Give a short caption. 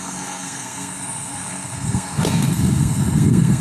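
Golf wedge splashing through bunker sand on two practice shots.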